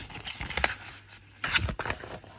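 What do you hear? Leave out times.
Paper and card being handled as a card envelope is opened and sheets of stickers are slid out.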